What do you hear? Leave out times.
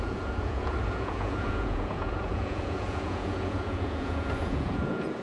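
Heavy diesel engine of a Shantui crawler bulldozer running steadily under load while pushing dirt, with a deep rumble.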